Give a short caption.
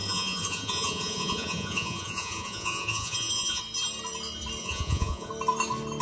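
Bells on a grazing flock of sheep clanking and jingling irregularly, many small bells ringing at once.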